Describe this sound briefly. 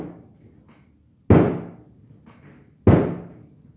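Pandesal bread dough slammed down onto a floured tabletop during hand kneading, the dough still slightly wet.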